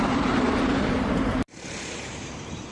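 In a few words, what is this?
road traffic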